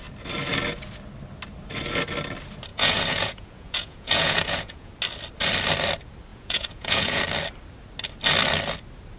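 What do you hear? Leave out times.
Small triangle file stroking across the steel teeth of a 21-inch Bahco peg-tooth bow saw blade, sharpening the bevels of dull, rounded-over teeth.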